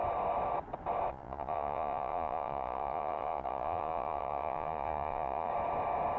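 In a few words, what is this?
wind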